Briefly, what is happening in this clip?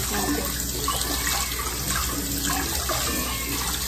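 Kitchen faucet running steadily onto sliced bitter melon and fiddleheads in a colander, with hands turning the vegetables in the stream as they are rinsed.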